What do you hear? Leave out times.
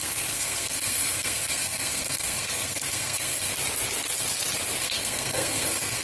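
Hot oil sizzling in a metal pot as chopped ginger, chillies, shallots and curry leaves fry, with sharp pops and crackles throughout.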